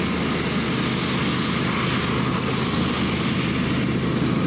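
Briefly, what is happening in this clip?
Freight train cars rolling steadily past on a curve, wheels clattering on the rails.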